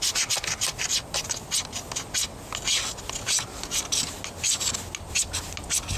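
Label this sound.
magnesium rod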